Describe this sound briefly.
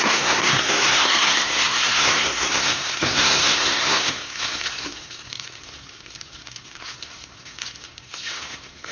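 Blizzard Blanket survival wrap crinkling as gloved hands press and tape it down.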